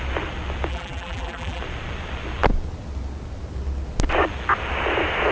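Fire-department radio heard through a Baofeng UV-5R scanner between transmissions: steady hiss and low hum, two sharp squelch clicks about two and a half and four seconds in, and a burst of static near the end.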